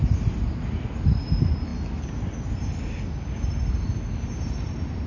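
Steady low rumble of background noise, with faint, thin high-pitched bird chirps coming and going from about one and a half seconds in.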